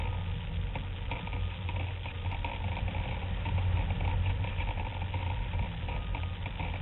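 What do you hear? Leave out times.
Airflow rushing over a camera mounted on a flying RC glider: a steady low wind rumble with a hiss above it.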